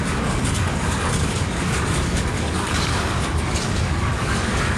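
Freight train cars (a boxcar and tank cars) rolling past at trackside: a steady rumble of steel wheels on rail that keeps an even level throughout.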